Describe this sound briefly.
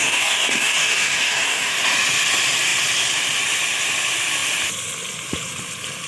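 Mutton sizzling as it is fried in its masala in a metal pot.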